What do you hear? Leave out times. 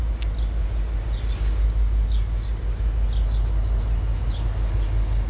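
N class diesel-electric locomotive running light at low speed, approaching: a steady deep engine rumble.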